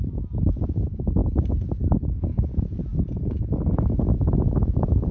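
Wind buffeting the microphone: a loud, uneven rumble with constant gusty jolts.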